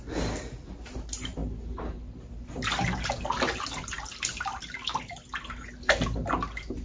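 Water splashing and sloshing in a cooler as a hand reaches in and lifts out a live bowfin, a few light splashes at first, then steadier sloshing for several seconds from about two and a half seconds in.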